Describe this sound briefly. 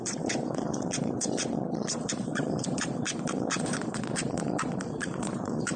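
Kitten purring steadily.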